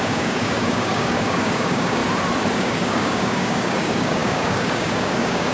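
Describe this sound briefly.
Steady loud rush of Leimaram Waterfall's falling water.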